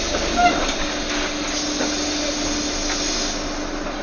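A steady hiss that eases off near the end, with a brief beep about half a second in.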